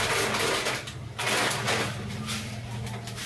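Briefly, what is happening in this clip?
Cooking at a gas stove: Maggi noodles in a wok being stirred.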